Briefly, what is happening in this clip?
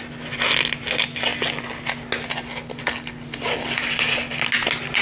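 Clear plastic heat-shrink battery wrap being worked by hand over an 18650 cell: faint crinkling and small scattered clicks.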